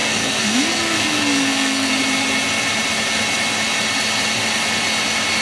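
Electric kitchen mixer running steadily, a constant motor whir as it whips the ice cream mix.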